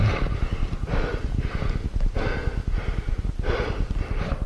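A person breathing quickly, in repeated breaths about one every half second to a second.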